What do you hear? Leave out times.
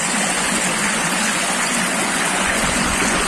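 Shallow winter stream, running after heavy rain, spilling over a low rock ledge.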